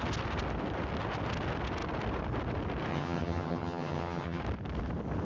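Wind buffeting the microphone of a camera on a moving vehicle, with steady road and engine noise underneath.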